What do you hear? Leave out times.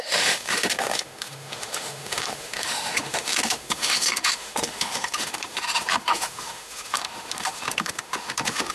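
Irregular clicks, rattles and clatter of a hand tool and plastic trim being worked under a car's dashboard.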